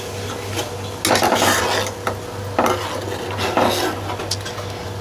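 Steel spoon stirring and scraping thickened milk in a black kadai, in several short strokes, the loudest about a second in. A faint steady hum runs underneath.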